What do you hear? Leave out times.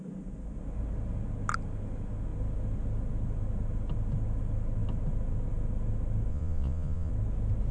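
BMW 118d's four-cylinder diesel engine heard from inside the cabin: a few clicks.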